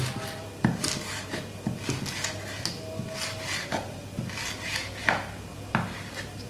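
Chef's knife slicing kaffir lime leaves on a wooden cutting board: irregular knocks of the blade striking the board, with short scraping swishes between them.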